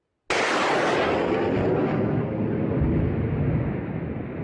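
BM-21 Grad 122 mm multiple rocket launcher firing: a sudden loud launch blast about half a second in, then a rushing noise that slowly dies away.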